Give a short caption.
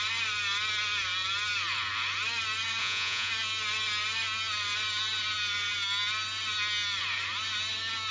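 Handheld rotary tool (Dremel) with a sanding drum grinding the corners of a small steel axe head. It gives a high whine whose pitch dips and recovers several times as the drum is pressed into the steel.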